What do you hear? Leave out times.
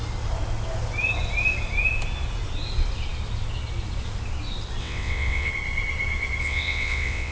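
Wild songbirds calling in woodland.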